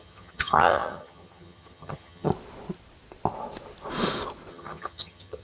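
Close-up mouth sounds of someone drinking cola from a can: gulps and swallowing clicks, with two longer, louder breathy sounds, about half a second in and again just past the middle.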